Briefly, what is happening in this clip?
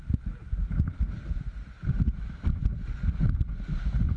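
Whitewater rapids rushing against a canoe, picked up by a camera fixed in the hull as a heavy low rumble, with many short knocks against the boat.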